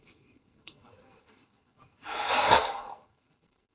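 A person blowing out a long breath of cigarette smoke, about a second long, a little after two seconds in; otherwise near silence with a faint click just before a second in.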